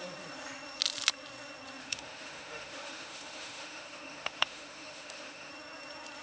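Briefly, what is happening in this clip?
Large knife chopping spring onions and chili on a wooden stump chopping block: about a dozen sharp knocks at irregular intervals, some in quick runs. A steady insect drone runs underneath.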